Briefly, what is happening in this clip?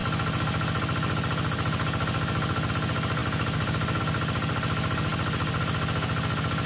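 Vertical band sawmill running steadily with a constant machine hum, its blade sawing lengthwise through a squared log.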